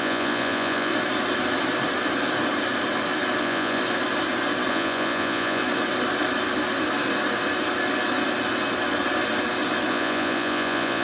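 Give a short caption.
Shop vacuum running steadily on the dust hose of a DeWalt sliding miter saw.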